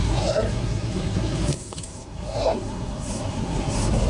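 Low rumble of a car cabin on the move, with brief bits of voice over it. Just before two seconds in, the sound cuts off with a click, and a quieter stretch with a short voice follows.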